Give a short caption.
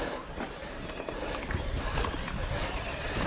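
Mountain bike riding over a rough, stony dirt trail: tyres crunching on loose rock and gravel and the bike rattling with many small knocks, under steady wind rumble on the camera microphone.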